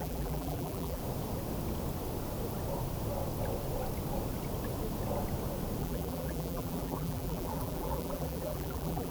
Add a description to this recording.
first evening without wind. storm is still